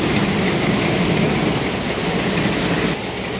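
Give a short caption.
Small hail mixed with rain falling on a wooden deck and pergola.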